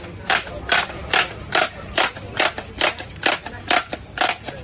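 Bump-feed trimmer head's knob ratcheting as it is turned clockwise by hand to wind trimmer line onto the spool: sharp, evenly spaced clicks, a little over two a second.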